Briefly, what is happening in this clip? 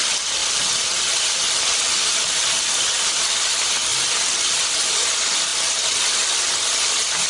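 Slices of pork belly, beef and shrimp sizzling steadily on a hot electric grill pan.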